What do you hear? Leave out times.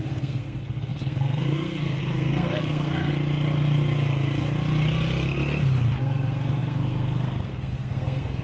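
A small motor scooter engine running steadily, its pitch dipping and returning several times, with people talking over it.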